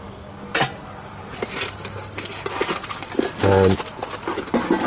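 A metal kettle set down on a camping stove's pot supports with a single sharp clink, then a crinkling packet being handled, with a few louder crackles near the end.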